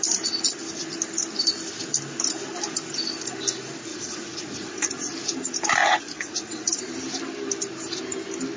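A hand-held vegetable peeler scraping strips of skin off a cucumber: light, irregular scraping clicks, with one louder scrape a little past halfway.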